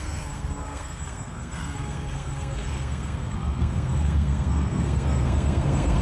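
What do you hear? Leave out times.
Small jetboat approaching up a shallow creek.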